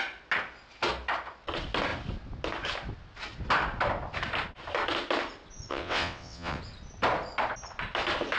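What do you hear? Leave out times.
Ice hockey stick blade clacking against a puck and a plastic shooting pad.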